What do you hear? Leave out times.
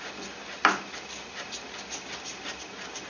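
Small metal clicks and ticks from a hand tool turning the motorcycle brake lever's new pivot pin into its thread, hand-tight only.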